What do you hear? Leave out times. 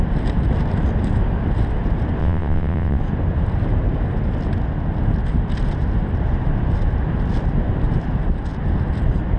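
Steady rushing of airflow buffeting the camera microphone of a paraglider pilot in flight, heavy in the low end, with faint scattered ticks above it.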